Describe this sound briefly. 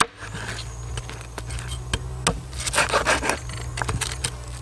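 Knife sawing and chopping through crispy fried pork belly on a wooden chopping board: repeated crackling crunches of the skin under the blade and sharp knocks of the blade on the wood, in irregular clusters.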